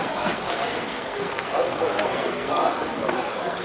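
Distant shouted calls from players and people around a football pitch, raised voices that come and go, with a few faint sharp knocks.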